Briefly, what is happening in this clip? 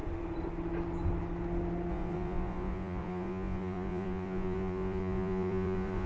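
Seibu 2000 series electric train running, heard from inside the car: a steady motor whine that climbs slowly in pitch and grows a little louder as the train gathers speed, over rumbling wheel and track noise.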